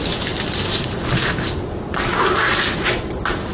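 Clear plastic cover film on a diamond-painting canvas crinkling and rustling as it is pressed and smoothed flat with a metal ruler, in irregular strokes with a short pause about one and a half seconds in.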